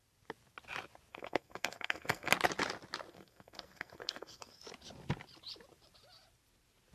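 Plastic ferret-treat pouch crinkling and rustling as a hand rummages inside it, a dense run of crackles that is loudest about two seconds in, with a few short high squeaks around four seconds in.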